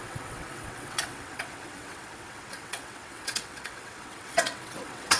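A pry bar clinking against the lower eye of a Bilstein 4600 shock absorber as the shock is levered off its mounting stud. The clinks are a handful of irregular, sharp metallic clicks, the loudest near the end.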